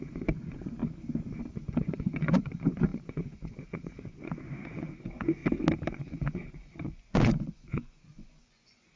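Handling noise on the camera's microphone: close rubbing and many knocks, with one loud knock about seven and a half seconds in. The sound then cuts off suddenly shortly before the end.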